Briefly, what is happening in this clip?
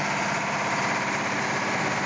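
Yanmar TF300 single-cylinder diesel engine running steadily under load, driving a YMM 20 rice milling machine and its grain elevator, the engine's beat and the mill's running blended into one loud, constant machine noise.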